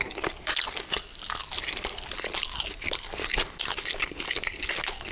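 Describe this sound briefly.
A person biting into and chewing a slice of Domino's Hawaii pizza close to the microphone: many short, irregular crunches from the crust.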